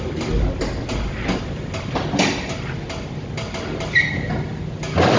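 Clicks and knocks of a bent vintage motorcycle handlebar being worked straight by hand, with a brief squeak about three and a half seconds in and a loud clunk near the end.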